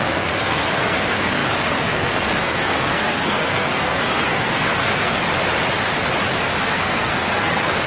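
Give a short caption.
Subscale solid rocket motor firing on a horizontal test stand: a loud, steady, rushing exhaust noise with no change in level during the burn.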